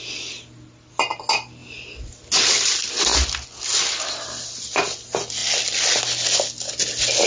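Bubble wrap crinkling and rustling in the hand as a bubble-wrapped glass tulip shade is handled and unwrapped, starting about two and a half seconds in, after a few light clicks and knocks.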